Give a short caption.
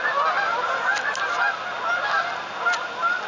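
A flock of geese honking as they fly over, many calls overlapping in a continuous chorus that slowly grows fainter.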